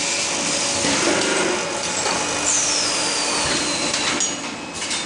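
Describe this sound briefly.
An automatic double-mold grinding wheel forming press runs as a steady factory machine din.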